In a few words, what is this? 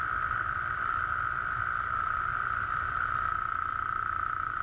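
paramotor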